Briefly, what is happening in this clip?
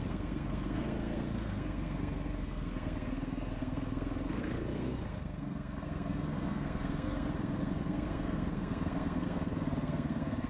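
A 350 cc dirt bike's engine running continuously as it is ridden along a rough trail, the engine note rising and falling with the throttle.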